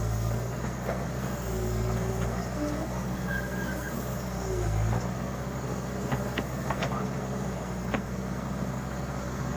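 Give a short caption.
Case N Series backhoe loader's diesel engine running as the backhoe arm digs, the engine note swelling in repeated pulses as the hydraulics take load.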